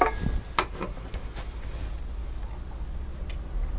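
A few light clicks and taps from a soldering iron, wires and parts being handled on a valve radio's metal chassis, most in the first second and a half and one more near the end, over a steady low rumble.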